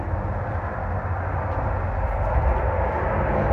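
Road traffic passing close by: a steady rumble of vehicle noise that slowly grows louder.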